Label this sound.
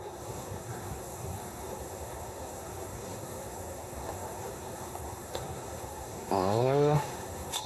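hand handling parts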